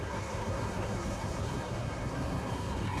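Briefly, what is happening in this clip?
A General Electric diesel switcher locomotive running steadily at close range.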